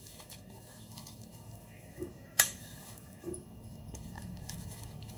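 Fingers scraping coarse, dry-ground chana dal paste out of a stainless steel mixer-grinder jar into a glass bowl: soft scraping and rustling with a few light knocks, and one sharp clink a little before halfway through.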